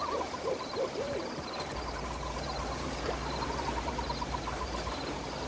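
An owl hooting a few times in the first couple of seconds, over a steady pulsing chirp in the background. A low hum comes in about two seconds in.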